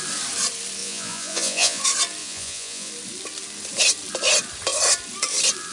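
Metal spoon stirring and scraping tomatoes and greens in a metal wok over a steady sizzle of frying oil. Quick, sharper scrapes of the spoon against the pan come from about four seconds in.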